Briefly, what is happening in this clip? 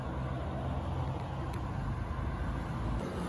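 Road traffic passing on a multi-lane highway.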